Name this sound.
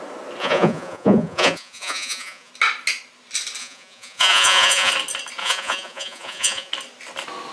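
cat food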